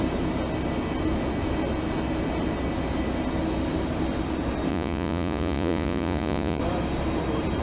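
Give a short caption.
2004 Gillig Phantom transit bus's Cummins ISL straight-six diesel idling steadily while the bus stands parked, with a thin steady whine on top of the rumble.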